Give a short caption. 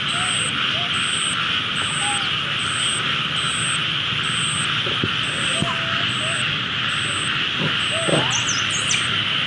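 Steady buzzing insect chorus in tropical forest.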